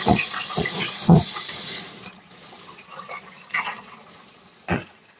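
Water hissing from a hand-held hose sprayer onto a wet dog in a laundry tub, stopping about two seconds in, with a few soft knocks while it runs. Afterwards there is quiet handling noise and two short clicks near the end.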